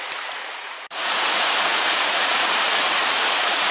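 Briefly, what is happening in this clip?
A creek's water running over rocks as a soft, steady hiss.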